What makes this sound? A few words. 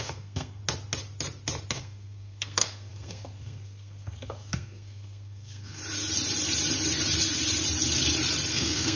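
whetstone lapping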